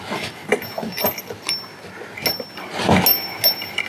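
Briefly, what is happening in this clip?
Light metallic clicks and clinks of a pressure-tester hose fitting being threaded by hand onto the underfloor-heating manifold's 3/4 to 1/2 inch adapter.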